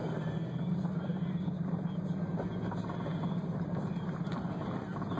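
Jeep engine pulling steadily at low speed in four-wheel-drive low range, heard from inside the open cab as a constant low drone, with the rough rumble of tyres rolling over a rocky gravel track and a few light knocks.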